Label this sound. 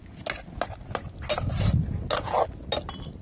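knocking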